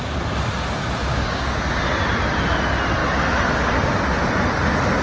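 Jet aircraft flying past, its engine noise a rushing roar that swells from about a second in, with a faint falling whine.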